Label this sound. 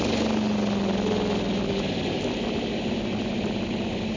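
race car engine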